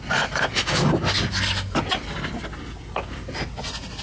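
One-handed trigger bar clamps being squeezed tight onto a glued-up wooden table leg: a run of irregular clicks and knocks, with clamp jaws and pads rubbing on the wood.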